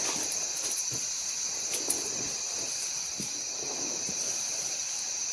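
Steady high-pitched drone of insects in the grassland, with soft, irregular rustles and a sharp tick about one and a half seconds in as the elephant moves through the tall grass.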